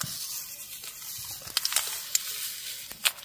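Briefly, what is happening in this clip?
A plastic sachet crinkling as powder is poured from it into a pot of hot water.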